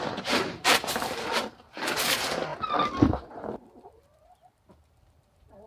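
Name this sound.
chicken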